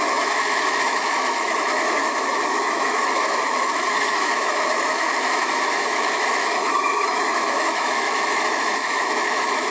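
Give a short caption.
Steady, unbroken running noise of an HG-P408 scale RC Humvee, picked up by a camera inside its cab.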